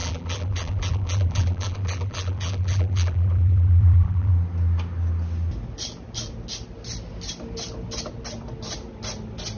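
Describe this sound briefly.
Ratchet wrench clicking in quick even runs as bolts are run in, with short pauses between runs.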